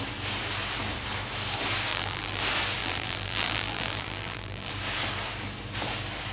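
Spatula stirring and scraping a thick masala paste around a non-stick frying pan, in repeated strokes.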